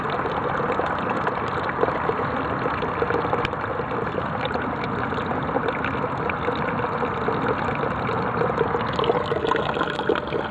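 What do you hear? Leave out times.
Water running and splashing steadily into a plastic container, pumped through a compost heater's pipe circuit by a small 12-volt pump.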